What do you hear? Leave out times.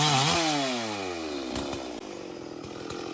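Stihl MS 440 two-stroke chainsaw cutting a felled tree trunk.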